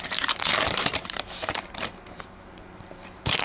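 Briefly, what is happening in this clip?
Hands crinkling and tearing the plastic wrapper of a 2020 Donruss Optic baseball card pack, and cards being slid and flicked through, in short scattered crackles.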